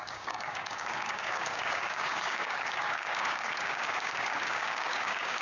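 Members of parliament applauding in the plenary chamber. The clapping starts at once and swells over the first couple of seconds into steady applause.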